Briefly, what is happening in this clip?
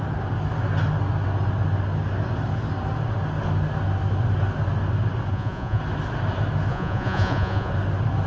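Diesel-hauled Argo Cheribon passenger train under way as it pulls out of the station, heard from aboard as a steady low rumble with a few faint clicks.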